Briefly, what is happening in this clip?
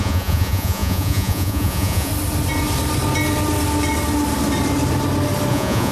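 CSX mixed freight train rolling past close by: a steady heavy rumble of wheels on rail, with faint high squeals from the wheels now and then.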